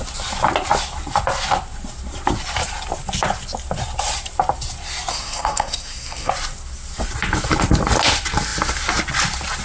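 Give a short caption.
Kitchen handling sounds: irregular knocks, taps and paper rustling as a rolled sheet of pastry dough on baking paper is lifted and pressed into a stainless steel ring on a wooden board.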